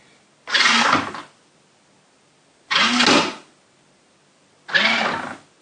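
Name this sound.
bait boat hopper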